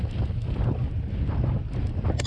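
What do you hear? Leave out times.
Mountain bike ridden fast over a dirt trail, heard from an on-board camera: heavy wind rumble on the microphone, with scattered clicks and rattles from the bike over the rough ground.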